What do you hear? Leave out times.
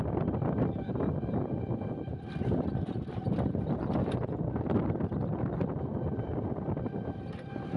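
Running noise of a road vehicle heard from on board, rattling and jolting continuously as it drives over a rough road.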